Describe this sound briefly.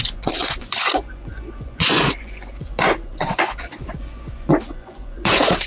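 Cardboard box flaps being pulled open and foil trading-card packs rustling, with scattered clicks of handling.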